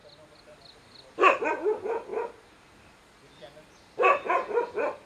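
A dog barking in two bursts of several quick barks, a little under three seconds apart.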